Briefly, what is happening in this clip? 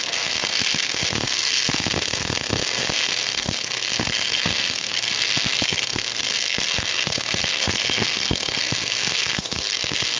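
OTC MIG welder's arc crackling steadily as a bead is laid on a steel T-joint.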